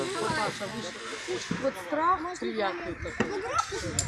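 Several people's voices talking indistinctly and overlapping, with a few quick high rising calls among them.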